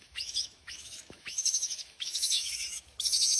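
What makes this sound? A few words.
animal calls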